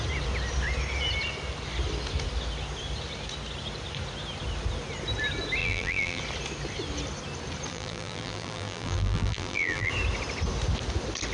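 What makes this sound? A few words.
birds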